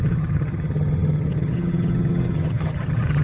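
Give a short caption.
Harley-Davidson touring motorcycle's V-twin engine pulling away and shifting up.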